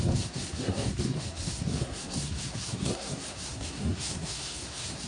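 Rhythmic scrubbing strokes, about four to five a second, each a short hiss, mixed with irregular low rumbling thumps.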